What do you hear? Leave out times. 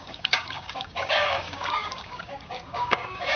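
Chickens clucking and calling over and over, with occasional sharp clicks.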